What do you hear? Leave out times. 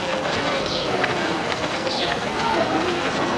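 A crowd of people on the move: many footsteps over a steady murmur of overlapping voices.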